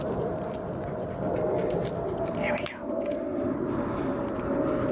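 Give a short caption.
Skateboard wheels rolling over rough asphalt with a thin steady whine.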